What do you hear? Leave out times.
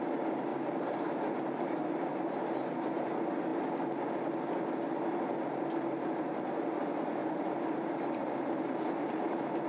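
Steady cabin noise of a Boeing 767-300 airliner in flight, heard from a rear seat: engine and airflow noise with a low hum, unchanging throughout.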